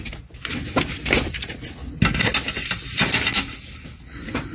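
Handling noise while a pane of glass is measured with a tape measure: irregular sharp clicks and light taps, bunched about two seconds in and again about three seconds in.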